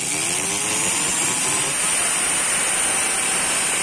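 Power drill spinning up with a rising whine, then running steadily as its bit drills through the thin sheet-metal case of an ATX power supply.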